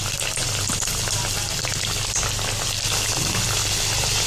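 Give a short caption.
Dough rounds deep-frying in medium-hot oil: a faint, steady bubbling with scattered small crackles and pops.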